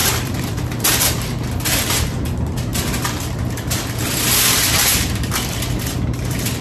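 Aluminum foil crinkling and rustling in irregular bursts as it is lifted and peeled back from a soft ground-turkey roll, with the loudest crackle about four and a half seconds in.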